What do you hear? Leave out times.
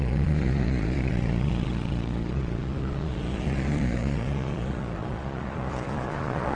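Road traffic: a steady low engine hum with motor vehicles passing close by.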